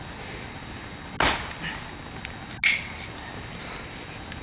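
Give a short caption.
Axe chopping into wood.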